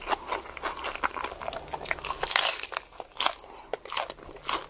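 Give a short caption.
Crunching and chewing of a hard-shell taco: a steady run of crisp crunches, with a few louder bites along the way.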